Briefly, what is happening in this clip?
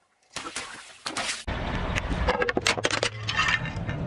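A car tyre rolling slowly over objects and crushing them, in a run of short clips that start and stop abruptly: cracking and crunching of plastic and squashing of soft toys and balloons under the wheel, with tyre and road noise between.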